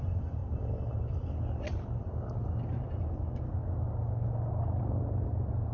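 Steady low outdoor rumble with a faint engine hum, like distant road traffic, and a single short sharp click about two seconds in.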